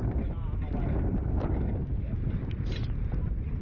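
Steady wind noise buffeting the microphone of a bicycle riding a wet, muddy dirt road, with the low rumble of tyres rolling through mud and a few brief sharp ticks.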